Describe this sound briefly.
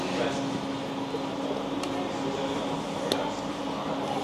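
Room tone in a diner: a steady low machine hum, with a few faint clicks and taps from the table.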